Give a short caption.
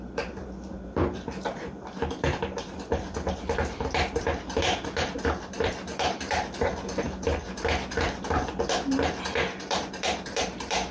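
A metal utensil clinking against a glass measuring cup as a thick filling is stirred.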